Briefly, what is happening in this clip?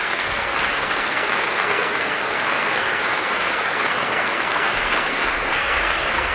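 Concert audience applauding.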